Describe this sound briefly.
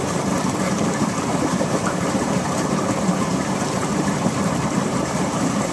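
An engine running steadily, a constant drone that does not change.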